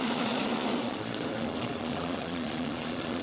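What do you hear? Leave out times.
Jet ski engine running close by, with the hiss of its spray. The engine's pitch dips a little.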